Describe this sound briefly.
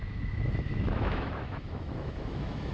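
Motorcycle engine running under way, with heavy wind buffeting the microphone and scattered knocks from the rough track. There is a short, louder rush late on.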